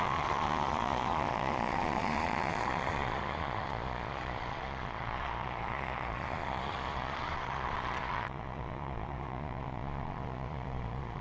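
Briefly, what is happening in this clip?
The diesel engine of a 1968 Silver Eagle bus running low and steady as the bus rolls slowly.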